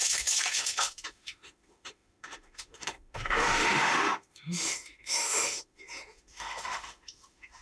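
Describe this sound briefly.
Jjamppong noodles slurped up in several long, noisy slurps.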